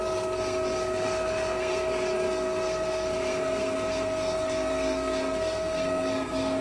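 FDM 3D printer running a print, its stepper motors driving the print head back and forth with a steady whine made of several held tones. There is a brief dip in the sound near the end.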